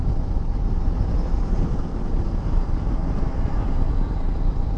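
Wind buffeting the microphone of a Bajaj Dominar 400 rider at highway cruising speed, a loud steady rush heavy in the low end, with the motorcycle's single-cylinder engine running underneath.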